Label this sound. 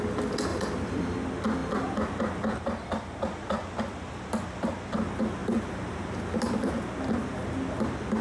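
vacuum hose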